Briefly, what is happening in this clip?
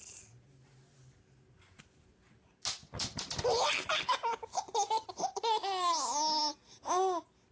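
Baby laughing.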